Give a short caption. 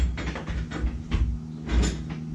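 Irregular metal clanks and knocks of clamps and hand tools against a steel truck frame and crossmember while the crossmember is clamped in place.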